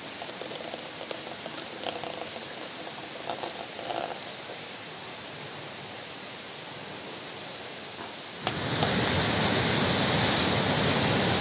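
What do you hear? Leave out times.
A steady hiss.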